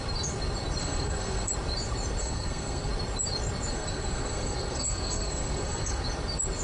Tathra: Night insects/birds/amphibians